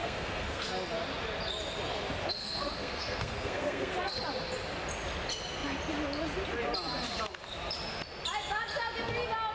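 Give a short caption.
Basketball bouncing and players moving on a hardwood gym floor, with overlapping indistinct voices of players and spectators echoing in the large hall.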